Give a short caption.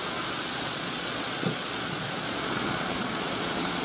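Steady steam hiss from the GWR steam locomotives as the train starts away from the platform.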